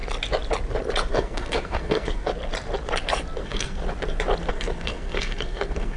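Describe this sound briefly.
Close-miked eating: biting, tearing and chewing braised meat off rib bones, with many short, irregular clicks of mouth and teeth.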